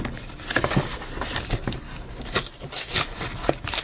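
A Pokémon card blister pack being pulled open by hand: the clear plastic blister and its backing crinkle and crackle in irregular sharp snaps.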